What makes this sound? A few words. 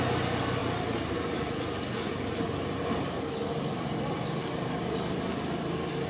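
engine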